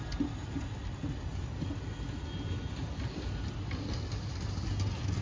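Indian Railways passenger coaches rolling past on the track: a steady rumble of wheels on rails, with a few sharp clicks.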